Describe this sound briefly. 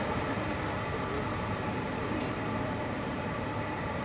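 Boeing 747 Dreamlifter's four turbofan jet engines at taxi power: a steady rushing hum with a thin high whine, fading slightly as the jet moves away.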